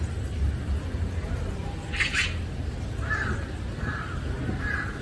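Animal calls: a short raspy call about two seconds in, then a run of four shorter calls a little under a second apart.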